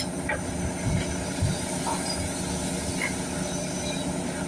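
Steady machinery hum, with a few faint, short knocks scattered through it.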